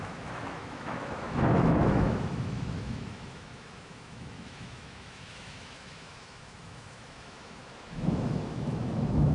Soundscapes > Nature
Thunderstorm, pt.2
Early in the morning, we are surprised by a very strong thunderstorm that develops and expresses itself violently above our heads with lightning, thunder, strong gusts of wind and pouring rain. The recording took place from the balcony of our room, on the first floor of a small building overlooking Piazza Luigi Salvatore D'Austria, in the town of Lipari on the island of the same name. Now the thunder is much louder and more powerful. The rain has started and is roaring violently on the balcony, on the pavement of the small square it overlooks and on the surrounding houses. The birds have stopped singing, or at least, they sing much less than they did just now. A strong wind can be heard. The chatter of a child and the meow of a lone cat caught in the bad weather. Recorded date: 20/06/2025 at 05:03 with: Zoom H1n with windscreen. Processing: no processing